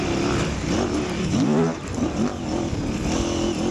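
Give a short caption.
KTM 950 Super Enduro's 942 cc V-twin heard from on board while riding off-road, its revs rising and falling over and over as the throttle opens and closes.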